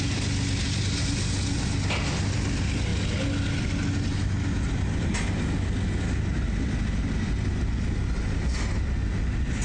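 Freight cars of a CSX manifest train rolling steadily past: a continuous rumble of steel wheels on rail with a few sharp clanks scattered through.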